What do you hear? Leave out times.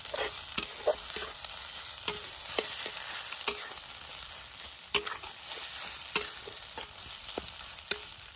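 Snail meat frying and sizzling in a black iron kadai, stirred with a metal spatula that scrapes and clacks against the pan again and again.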